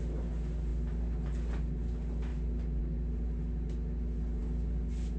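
Steady low hum of a running room air conditioner, with a few faint rustles of cloth as a leg is bent and pressed during a massage.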